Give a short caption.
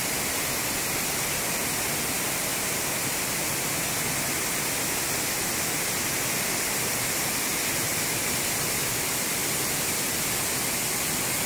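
Waterfall cascading over rock ledges: a loud, steady rush of falling water.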